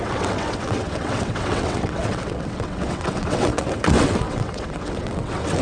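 Rustling and rubbing of clothing against a handheld phone's microphone, with one loud knock about four seconds in.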